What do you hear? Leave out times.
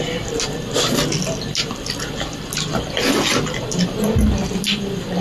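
People eating rice and egg curry with their fingers from steel plates: small wet squelches of food being mixed and picked up, chewing and lip-smacking, with scattered light clicks.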